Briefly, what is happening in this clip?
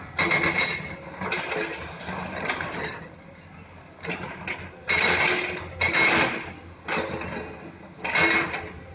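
Komatsu hydraulic excavators working among stone.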